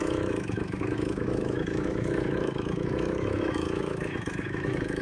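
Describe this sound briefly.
Enduro motorcycle engine running under load over rough ground, the revs rising and falling again and again, with steady clattering and knocking from the bike.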